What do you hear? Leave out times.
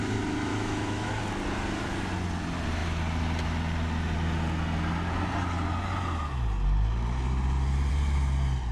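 Mitsubishi Pajero Sport's engine pulling steadily under heavy load as the SUV climbs a steep loose-sand slope.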